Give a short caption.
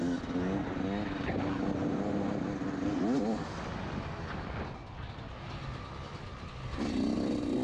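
Yamaha YZ125 two-stroke single-cylinder engine at full riding load, revving up sharply several times and dropping back between, as the bike accelerates out of corners and eases off, under a steady rush of noise.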